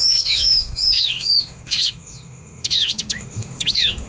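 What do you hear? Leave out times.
Bar-winged prinia (ciblek) singing in a cage.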